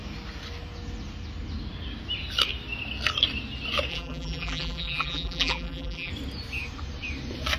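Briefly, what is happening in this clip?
A gorilla eating.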